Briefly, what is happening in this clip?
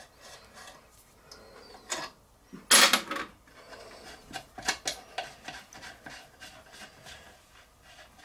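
Metal clinks and scraping as nuts and fittings are worked by hand on a small steam engine on the bench.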